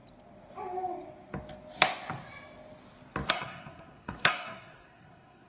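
Kitchen knife chopping a peeled white radish (daikon) into chunks on a wooden chopping board: four or five sharp chops, roughly a second apart.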